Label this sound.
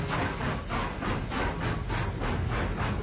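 steam locomotive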